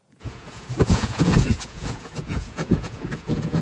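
Irregular knocks and bumps from handling the wooden cyclone and its plastic ducting as they are settled into position, starting about half a second in.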